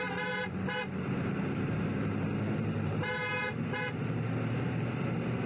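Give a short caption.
Bus engine running at highway speed with road noise, heard from a moving bus at night.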